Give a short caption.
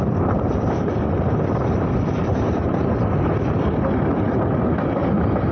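Passenger train running at speed: a loud, steady rumble and rush of wheels and air, with wind buffeting the microphone.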